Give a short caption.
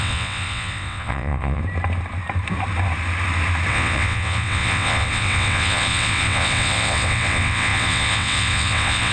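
Airflow rushing over a camera microphone fixed to a hang glider in flight: a steady, loud wind hiss with a deep rumble of buffeting underneath.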